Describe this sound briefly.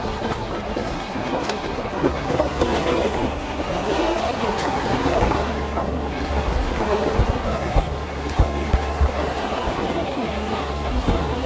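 Sea water washing and wind buffeting the microphone, a steady noise with a low rumble underneath.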